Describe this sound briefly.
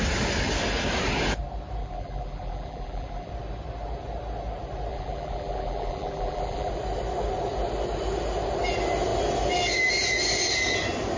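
3ES4K 'Donchak' electric freight locomotives passing with their trains, wagon wheels rolling and clattering over the rails.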